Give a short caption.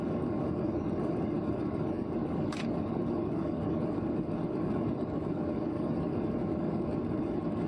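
Steady engine and airflow noise of a jet airliner heard inside the cabin while it climbs out after takeoff.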